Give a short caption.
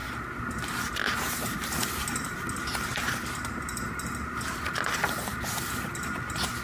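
Pages of a glossy album photobook being turned by hand.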